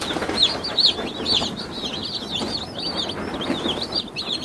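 A brood of day-old Meat King broiler chicks (Cornish cross) peeping nonstop, many short high peeps overlapping.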